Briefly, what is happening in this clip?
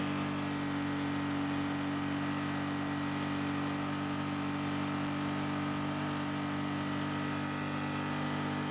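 Yamaha EF2800i generator's engine running steadily on gasoline vapour fed through a hose and ball valve.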